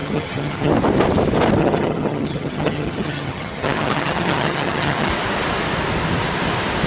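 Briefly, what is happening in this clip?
Storm wind gusting hard on the microphone in uneven blasts, over heavy storm surf breaking on the rocks.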